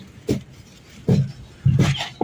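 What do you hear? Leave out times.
Dry twigs being snapped by hand for kindling.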